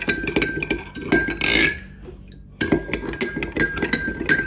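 A metal spoon stirring a drink in a glass tumbler, clinking quickly and repeatedly against the glass. It stops briefly about two seconds in, then goes on.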